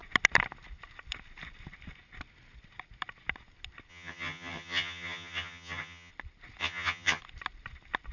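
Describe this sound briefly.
Mountain bike riding fast down a dirt singletrack: tyres rumbling over the ground with the frame and drivetrain rattling and clicking over bumps, and sharper clatters over bigger bumps.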